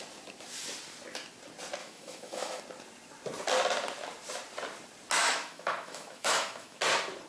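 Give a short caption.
Plastic screen bezel of a Dell Latitude E6540 being pressed back onto the display lid, its clips snapping into place in an irregular run of sharp clicks and cracks.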